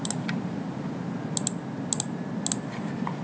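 Computer mouse clicks: about five quick double-clicks spread over a few seconds, over a faint steady background.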